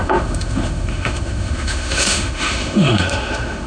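Eating at the table: a fork clicks a couple of times against a plate, then noodles are slurped and chewed. A short, low falling sound comes about three seconds in.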